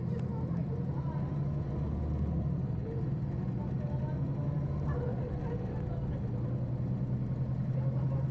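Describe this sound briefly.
Interior drone of a 2009 MAN 18.310 HOCL-NL city bus's compressed-natural-gas engine, running while the bus is under way, heard from inside the passenger cabin.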